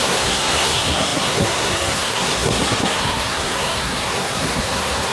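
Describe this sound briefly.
John Deere S790 combine harvester and a tractor pulling a grain cart, working alongside each other in a corn field: a steady noise of machinery mixed with wind buffeting the microphone.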